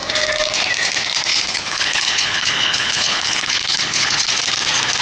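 Plastic masala sachets crinkling as spice powder is shaken out of them over a pan of noodles, a dense run of small crackles and rustles.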